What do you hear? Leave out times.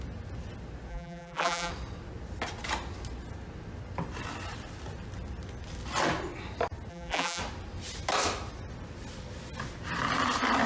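A steel drywall taping knife clacking and scraping while joint compound is skim-coated onto a ceiling.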